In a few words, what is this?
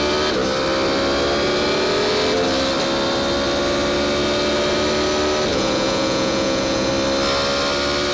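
motorcycle engine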